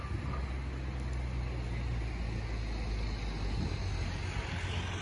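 Road traffic: the steady low rumble of a motor vehicle engine running.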